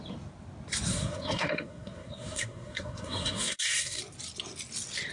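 Scattered short plastic clicks and knocks from handling a plug-in LED license plate light housing and its wiring connectors, a few seconds apart, with a sudden break near the end.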